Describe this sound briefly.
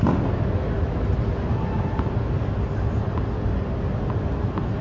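Tennis ball being hit with a racket and bouncing on a hard court.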